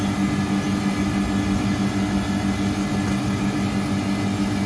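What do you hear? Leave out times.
About 30-year-old Carrier split-system outdoor condensing unit running in cooling: a steady hum from the compressor and condenser fan, with two strong low tones.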